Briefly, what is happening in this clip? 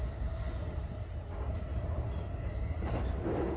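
Electric commuter train running, heard from the driver's cab: a steady rumble of wheels on rail with a few sharp clacks over the rails.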